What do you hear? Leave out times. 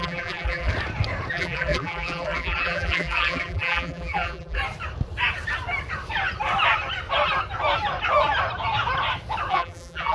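A pack of beagles baying in chorus while running a rabbit's scent trail.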